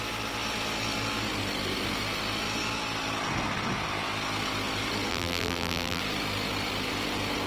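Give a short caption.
Paramotor engine and propeller running hard through take-off and climb.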